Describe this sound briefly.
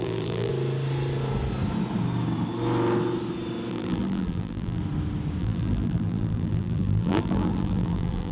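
Audi R8 5.2 V10 with a straight-pipe exhaust, running and revving through the gears as the car drives.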